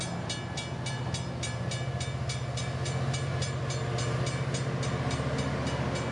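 Amtrak Pacific Surfliner train passing at close range with a steady low engine drone that grows louder about three seconds in as the locomotive goes by. A grade-crossing bell rings about four times a second throughout, fading towards the end.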